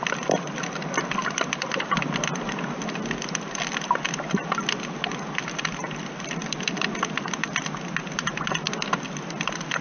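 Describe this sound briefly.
Underwater crackle: many irregular sharp clicks, like typing, heard through a submerged camera.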